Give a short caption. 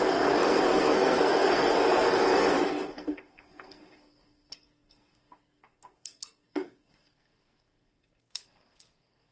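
Toyota Jeans JS021 electric sewing machine stitching at a steady speed.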